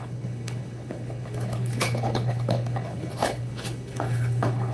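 Light cardboard gift box opened by hand: a string of sharp taps, clicks and scrapes as the lid and flaps are pulled open, about six in a few seconds, over a steady low hum.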